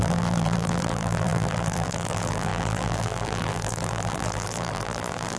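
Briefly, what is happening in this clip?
Water being poured through a funnel into an upright length of black poly tubing, running down inside the tube and out through two thin drip lines, a leak test of the fittings. The sound is steady and slowly fades.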